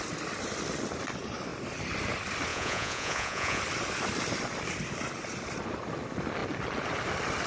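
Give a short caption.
Steady rush of sea water and wind from a moving ship's bow, with wind buffeting the microphone and the noise swelling and easing.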